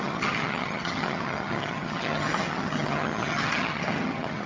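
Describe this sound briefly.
Hockey drill on ice: pucks shot off sticks, blades knocking on the ice and pucks striking goalie pads, with skates scraping, as many sharp knocks and clacks scattered irregularly over a steady rink din.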